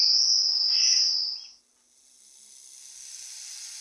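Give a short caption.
Layered rainforest sounds.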